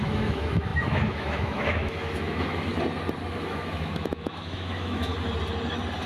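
Kobelco SK200 hydraulic excavator's diesel engine running steadily while the machine works, loading soil into a dump truck, with scattered metallic clanks.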